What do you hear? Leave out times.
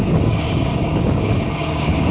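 Steady drone of a sightseeing boat's engine running under way, with a low hum and wind rushing across the microphone.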